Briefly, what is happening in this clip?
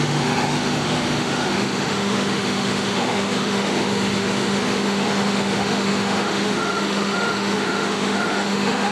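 Deutz-Allis 16 HP hydrostatic garden tractor engine running steadily at high speed.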